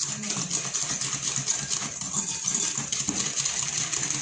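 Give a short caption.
Hand wire whisk beating eggs in a glass bowl: fast, continuous clicking and tapping of the wires against the glass.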